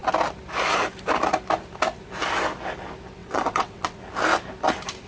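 Scissors snipping through a sheet of fabric in a series of short, unevenly spaced cuts, trimming it to size.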